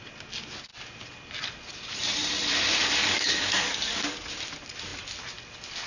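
Danish paper cord being pulled through the seat weave and rubbing against the other wraps: light rustling, then a longer sliding hiss about two seconds in that lasts a couple of seconds before easing back to rustles.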